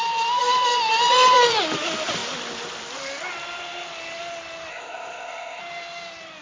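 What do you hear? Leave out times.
ProBoat Impulse 32 radio-controlled boat's brushless electric motor whining at speed as the boat runs past.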